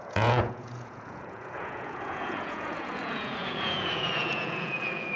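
About half a second in, a short, very loud buzzing burst from the A-10's GAU-8 Avenger 30 mm rotary cannon. After it, the jet noise of the A-10 Thunderbolt II's twin turbofan engines builds as the aircraft passes overhead, with a high whine that falls steadily in pitch.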